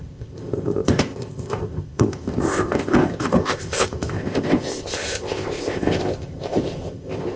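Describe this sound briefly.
Cardboard packaging being opened by hand: a sealed box is broken open and slid out of its paper sleeve, with faint rustling and scraping and scattered sharp clicks.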